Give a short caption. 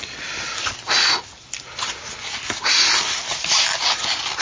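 Paper handling of a picture book.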